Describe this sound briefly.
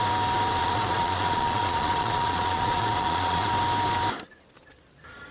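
Hafco AL336 metal lathe running while a twist drill in the tailstock chuck bores a 6 mm hole in a steel bolt head: a steady mechanical hum with a steady whine.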